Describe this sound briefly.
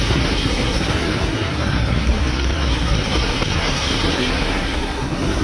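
Flooded-street traffic: a steady rush of vehicles and water, with vehicle horns tooting briefly several times.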